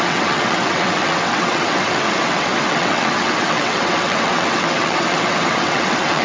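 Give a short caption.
Steady rush of airflow and engine noise heard inside an aircraft in flight, an even drone with no changes.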